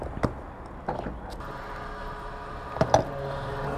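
Metal clicks and knocks of a motorcycle fuel-tank filler cap being opened and a fuel nozzle being handled, the loudest about three seconds in. A petrol-station fuel dispenser's pump hums steadily underneath, growing louder after that knock.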